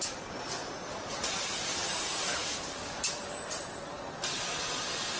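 Car assembly-line machinery noise: a steady mechanical din with bursts of hissing air that start and stop abruptly, and two sharp clicks.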